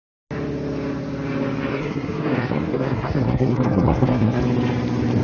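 A motor vehicle's engine running with a steady low hum at an unchanging pitch, growing slightly louder.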